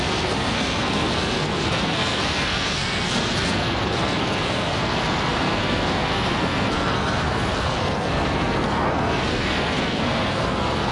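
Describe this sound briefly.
Loud, steady wind rush buffeting a helmet-mounted GoPro's microphone during skydiving freefall.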